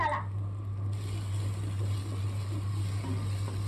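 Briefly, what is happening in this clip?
Onion-tomato masala frying in a nonstick pan and being stirred with a wooden spatula.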